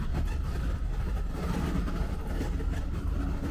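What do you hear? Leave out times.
A bus driving on a highway: its engine runs and its tyres rumble in a loud, steady drone.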